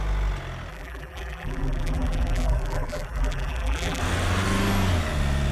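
Ford Ranger Wildtrak pickup's diesel engine revving up and down in rear-wheel drive in deep sand, with the rear wheels spinning. About one and a half seconds in, a loud hiss of spraying sand joins the engine. The truck is getting no traction: with rear-wheel drive, no chance in the sand.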